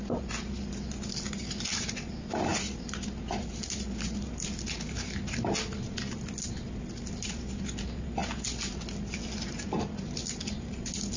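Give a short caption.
Dry, papery tomatillo husks being torn and peeled off by hand, with scattered crackling and rustling, and now and then a sharper knock of fruit or a ramekin against a stainless steel bowl.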